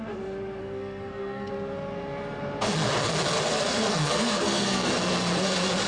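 Honda Civic WTCC touring car's 1.6-litre turbocharged four-cylinder engine at racing speed. It is heard at first from trackside as the car approaches, its note slowly rising. About two and a half seconds in it becomes much louder and rawer from the onboard camera, and the pitch dips and climbs again twice with gear changes.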